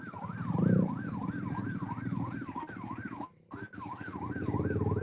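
A siren yelping, its pitch sweeping rapidly up and down about two and a half times a second, over the low running of a motorcycle engine close by. Everything cuts out briefly a little past the middle.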